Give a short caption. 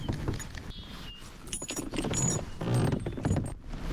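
Fishing tackle being handled: clicking, knocking and rattling of a baitcasting reel and rod, with metallic jingles from the reel and lure.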